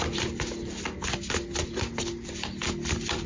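A deck of tarot cards being shuffled by hand: a quick, uneven run of soft clicks and flicks as the cards slide against each other.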